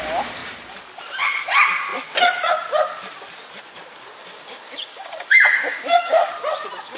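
A small dog and a person making short, high-pitched vocal sounds in two bursts, about a second in and about five seconds in, the second the louder.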